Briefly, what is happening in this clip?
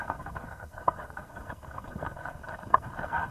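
Muffled rush of stream water heard by a camera held underwater.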